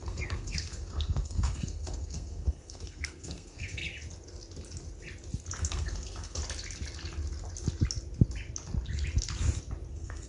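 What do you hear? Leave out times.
Week-old ducklings drinking and dabbling in a shallow water dish and pecking at feed: irregular small splashes, drips and clicks of bills against the dishes.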